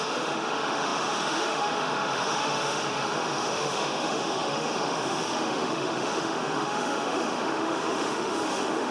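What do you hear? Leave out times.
Twin GE CF34 turbofan engines of a CRJ-702ER regional jet running with a steady whine over a loud rush of air.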